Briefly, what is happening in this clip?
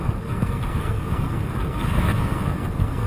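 Steady wind noise buffeting the microphone of a handlebar-mounted camera, over the low rumble of a bicycle rolling along an asphalt road.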